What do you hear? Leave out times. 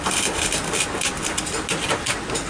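A thin metal tube rasping and scraping as it is worked through a foam plane fuselage, with scattered small clicks of handling.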